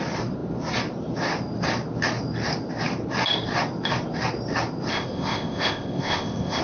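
A pet slicker brush stroked through a Jindo dog's coat: short rasping strokes repeating about three times a second, with one sharper click about three and a half seconds in.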